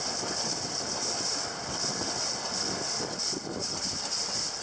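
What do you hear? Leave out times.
Tayana 37 sailboat's inboard diesel engine running steadily as the boat motors along, mixed with a steady rush of wind and water.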